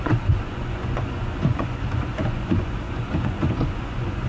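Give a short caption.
Computer keyboard typing.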